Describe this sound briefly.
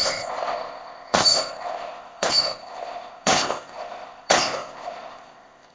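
A 9x18mm Makarov-calibre pistol firing outdoors.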